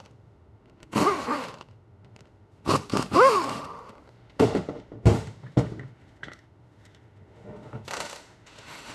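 Small power tool whirring in short bursts, spinning up and down, as the bolts holding the two halves of a TH400 transmission's front pump are run out. Metal clinks and clatter come from the bolts and pump parts on the steel bench.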